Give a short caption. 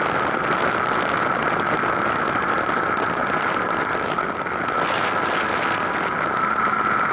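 Honda VFR800 VTEC's V4 engine running steadily under way on the open road, mixed with continuous wind and road rush.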